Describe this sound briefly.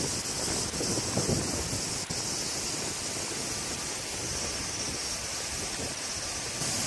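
Steady, high-pitched outdoor hiss, with a few soft low thumps.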